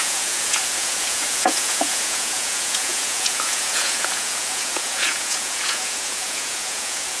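Biting and chewing a crisp-battered fried chicken leg: scattered small crunches and clicks over a steady hiss, with one sharp knock about one and a half seconds in.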